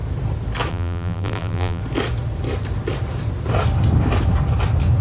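A person chewing food close to the microphone: faint, scattered wet mouth clicks, a little busier in the last second or two as more noodles go in.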